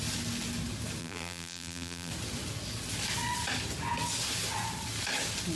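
Fried rice sizzling in a pan as a spatula stirs it, with a steady frying hiss broken by several sharp scrapes and knocks of the spatula against the pan.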